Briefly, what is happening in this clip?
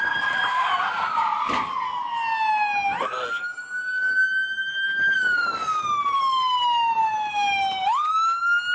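Police car siren wailing.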